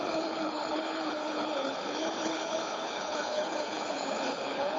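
Sony ICF-2001D shortwave receiver tuned to 13650 kHz AM, giving out a steady hiss of static with a faint tone underneath that wavers slowly in pitch; no clear programme audio comes through the noise.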